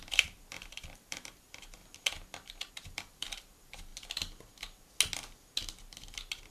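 Irregular tapping and clicking of computer keyboard keys, a few strokes a second with short gaps.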